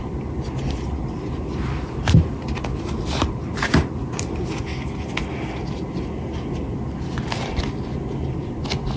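Tarot cards being handled: faint card rustle with a few soft clicks and taps as cards are drawn from a fanned deck and laid down. The loudest tap comes about two and a half seconds in and another at four seconds.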